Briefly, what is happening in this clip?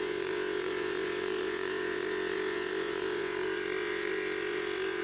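Small 12-volt direct-drive piston air compressor running steadily, pumping air into its receiver tank, with an even, pitched motor-and-pump hum.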